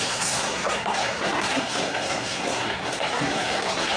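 Several dogs eating from metal bowls: a run of irregular clinks and scrapes as muzzles knock and push the bowls, with chewing mixed in.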